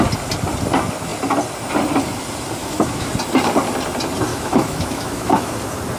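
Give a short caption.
Small saddle-tank steam locomotive moving slowly with goods wagons.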